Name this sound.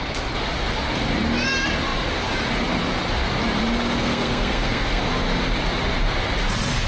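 rain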